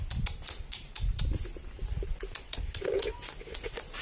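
Common marmosets making a rapid, irregular run of short, sharp, high-pitched calls, about five a second.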